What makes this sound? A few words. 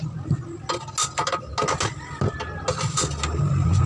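cooking pan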